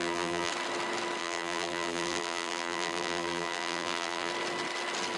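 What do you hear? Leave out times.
Military helicopter running, with a fast, steady rotor beat under a constant high turbine and gearbox whine. The sound changes abruptly a few times.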